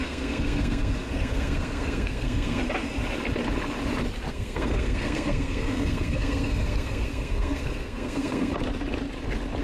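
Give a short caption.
Mountain bike riding over a leaf-covered dirt trail: a continuous rumble and rattle of tyres and bike over the ground.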